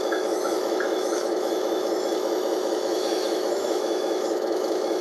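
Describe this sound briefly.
1/14-scale Komatsu WA480 RC wheel loader running steadily, its electric hydraulic pump driven at raised motor speed by mix control, together with the sound module's simulated diesel engine through the model's small speaker.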